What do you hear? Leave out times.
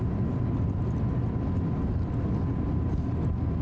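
Cabin noise inside an Airbus A350-900 rolling out and taxiing after landing: a steady low rumble.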